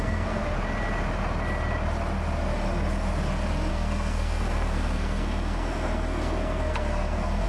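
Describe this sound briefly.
Volvo L120F wheel loader's diesel engine running steadily as the machine drives.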